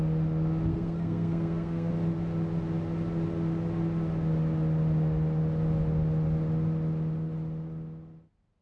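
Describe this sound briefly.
A small boat's outboard motor running at speed, with water rushing past the hull.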